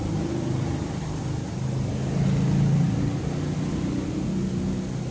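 Coloured pencil scratching as it shades back and forth on paper, over a steady low engine-like hum that grows a little louder around the middle.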